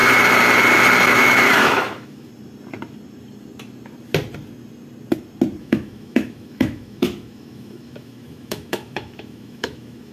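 Small electric kitchen food processor running with a steady whine, then switching off about one and a half seconds in. A run of light clicks and knocks follows, a couple a second.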